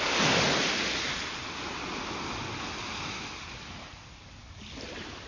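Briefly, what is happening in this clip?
Ocean surf washing on the shore, with some wind.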